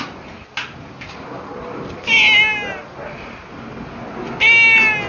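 Tabby cat meowing twice, each call falling a little in pitch. The cat is annoyed at being teased by a hand.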